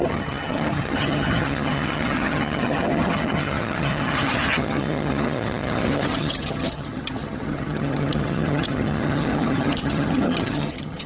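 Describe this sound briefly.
Scania R650 timber truck's V8 diesel engine running.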